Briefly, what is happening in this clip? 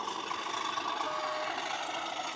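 A Class 37 diesel sound file playing from a model locomotive's DCC sound decoder through its ESU passive radiator speaker: the English Electric V12 engine working as the loco runs.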